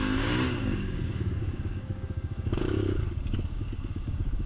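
Kawasaki KLX150S dirt bike's single-cylinder four-stroke engine running at low revs, with a few knocks and a short clatter about three seconds in.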